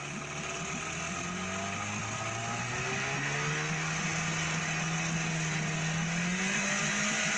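Johnson 7.5 hp two-stroke twin outboard motor running in a test barrel of water, its carburetor freshly cleaned; it revs up steadily as the throttle is opened, then drops out abruptly for a moment near the end.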